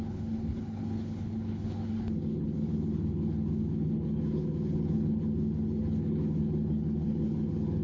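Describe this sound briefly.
Motorboat engine running steadily at a low, even speed.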